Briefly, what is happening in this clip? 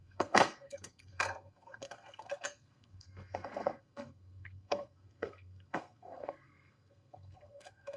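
Hard plastic parts of a toy train engine being handled and pulled apart by hand.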